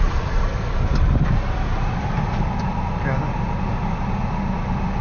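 Low, steady rumble of a car running, heard from inside the cabin.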